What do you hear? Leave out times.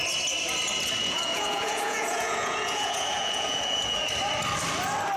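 A handball bouncing and being thrown on a sports hall's hard floor during open play, with players' shouts mixed in.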